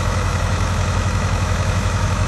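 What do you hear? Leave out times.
A tractor-driven wheat thresher working as straw is fed in: the tractor's engine running under load with the thresher's spinning drum, one loud, steady machine noise with a fast regular pulse underneath that does not change.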